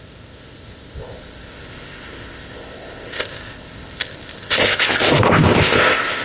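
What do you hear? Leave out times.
Crickets chirping steadily in the night, with a few faint clicks.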